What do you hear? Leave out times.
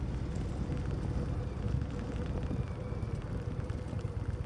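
Motorcycle engine running steadily with an even, rapid firing pulse.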